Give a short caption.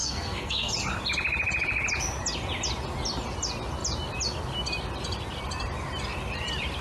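Several songbirds singing in woodland: many short high chirps and rapid trills.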